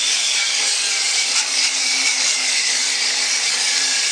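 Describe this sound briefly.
10-inch table saw ripping a thick board lengthwise: a loud, continuous cutting noise over the motor's hum, which sags under the load of the thick wood.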